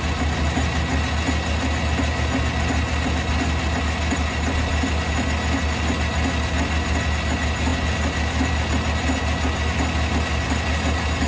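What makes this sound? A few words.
lathe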